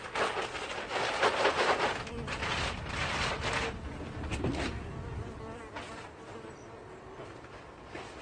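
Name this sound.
bee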